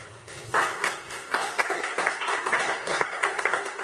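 Audience applauding with hand claps, beginning about a second in just after the last guitar chord fades.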